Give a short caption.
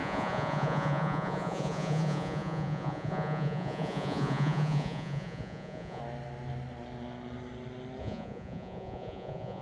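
Several cars lapping a wet circuit, their engines rising and falling in pitch through acceleration and gear changes, with the hiss of tyres on wet tarmac.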